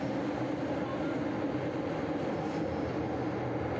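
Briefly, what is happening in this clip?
MTR M-Train (1979-built metro train) running at speed through a tunnel, heard from inside the carriage: a steady, loud rumble of wheels on rails and running gear, with a low hum underneath.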